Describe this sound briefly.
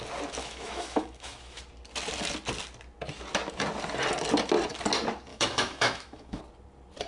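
Packaging crinkling and rustling as a cat window perch kit is pulled out of its box, with scattered sharp clicks and knocks from the parts being handled.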